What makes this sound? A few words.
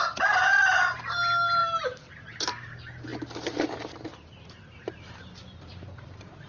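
rooster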